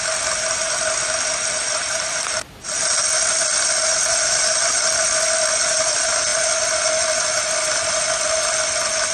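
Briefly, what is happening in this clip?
A fidget spinner spinning fast on its centre ball bearing, giving a steady whirring hum.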